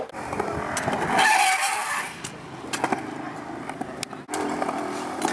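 Skateboard on a concrete skatepark: urethane wheels rolling and scraping, with sharp clacks of the board hitting the concrete. A louder rasping stretch comes about one and a half seconds in, and a steady rolling rumble from about the middle on.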